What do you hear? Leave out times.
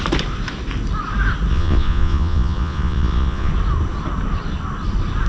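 Crows cawing now and then in the background over a steady low rumble.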